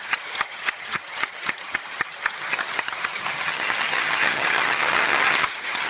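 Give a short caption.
Large audience applauding in a standing ovation.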